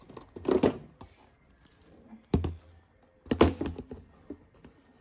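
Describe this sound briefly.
Knocks and clatters of dog food bowls being handled on a shop shelf.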